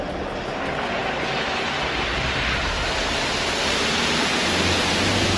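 A 4WD ute towing an off-road caravan driving through a flooded creek crossing: engine under throttle and muddy floodwater splashing and surging off the front, growing louder as it comes closer.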